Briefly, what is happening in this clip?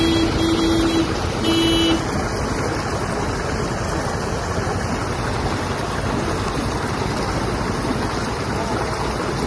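Spring water flowing steadily out from under a rocky bank over gravel.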